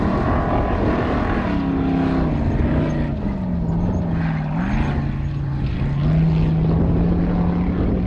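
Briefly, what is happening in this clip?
Off-road race vehicle engines running hard, their pitch rising and falling as they rev and shift.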